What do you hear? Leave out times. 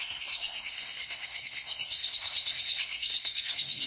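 Fischer's lovebird chattering in a long, unbroken run of rapid, high chirps: the continuous trill that keepers call ngekek.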